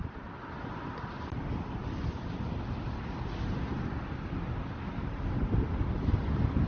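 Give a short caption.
Sheep bleating.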